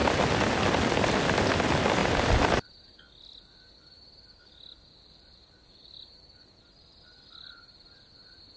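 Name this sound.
rain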